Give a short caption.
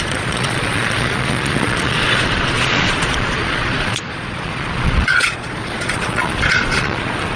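Dry twigs being handled and fed into a small lit wood-burning camp stove.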